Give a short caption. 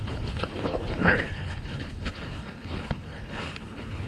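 Handling noise from a chest-mounted camera: jacket fabric brushing over the microphone and wind on the microphone while a bass is landed from a kayak, with scattered knocks against the boat.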